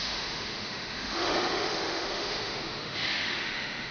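Steady mechanical hiss with a thin high whine, broken by a louder rush of noise about one and a half seconds in and a sharper hiss near the end.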